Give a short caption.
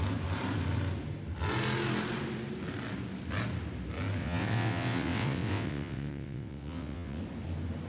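Bounty Hunter monster truck's engine running loud, revving up and dropping back again and again as the truck drives and turns.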